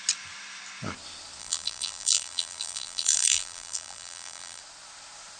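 Scattered small metallic clicks and ticks of a screwdriver and loosened screws handled against the metal chassis of a cassette deck's tape mechanism, with a soft low thump a little over half a second in and the sharpest click about three seconds in.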